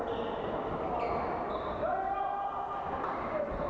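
Badminton play on several courts in a large, echoing sports hall: shoes squeaking on the court floor and rackets striking the shuttlecock, with players' voices calling across the hall.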